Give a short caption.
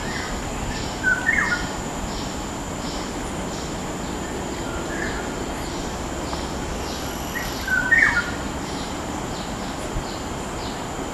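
Insects and a bird.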